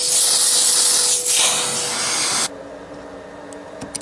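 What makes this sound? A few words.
air hiss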